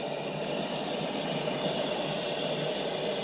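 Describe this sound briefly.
Steady rushing outdoor noise from riverside footage played back through computer speakers and re-recorded, starting abruptly as playback resumes.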